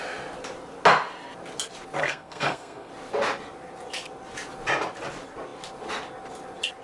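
A run of short, sharp kitchen knocks and taps: a plate set down hard on the counter about a second in (the loudest), then eggs tapped and cracked on the rim of a frying pan, with small clatters of the pan and utensils.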